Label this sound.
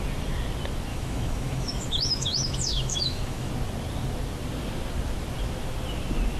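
songbird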